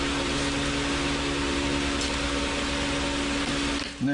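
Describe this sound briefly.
Electric shop fan running with a steady hum.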